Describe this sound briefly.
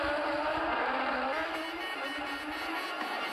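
Turbocharged five-cylinder engine of an Audi Sport Quattro rally car revving hard again and again, its pitch climbing under acceleration and dropping back at each lift or gear change.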